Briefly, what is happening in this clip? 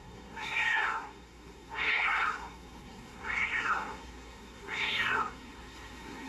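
A domestic cat meowing over and over.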